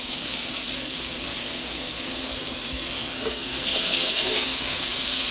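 A stick of butter melting in a hot cast iron skillet with a little beef grease, giving a steady frying sizzle that grows louder and brighter about four seconds in.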